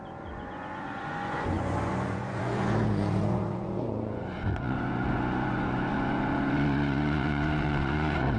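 A Bentley Flying Spur V8's 4.0-litre twin-turbo V8 accelerates toward and past, its note climbing and loudest as it goes by, then falling away. It is then heard close up from alongside the car, pulling steadily under load, with a quick drop in pitch near the end as the dual-clutch gearbox shifts up.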